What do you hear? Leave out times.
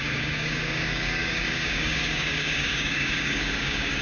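Arctic Cat snowmobile running at a steady cruising speed. Its engine note holds steady with a few brief rises and dips in pitch, under a constant mechanical clatter.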